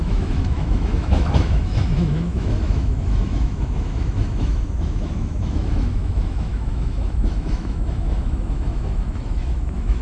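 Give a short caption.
Freight train wagons rolling past, wheels clattering in rapid clicks over the rail joints above a low rumble.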